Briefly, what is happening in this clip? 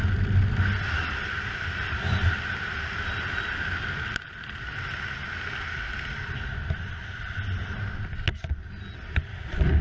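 Wind rushing over and buffeting the microphone of a body-mounted camera during a fast descent under a collapsed, spinning parachute canopy.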